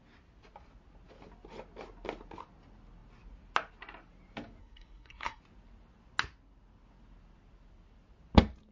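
Aluminium screw-top alcohol stove being opened and handled: scraping metal clicks as the lid is unscrewed, then several sharp single clicks of metal on metal. Near the end a loud sudden bang as the alcohol flares up on ignition, followed by a faint steady hum.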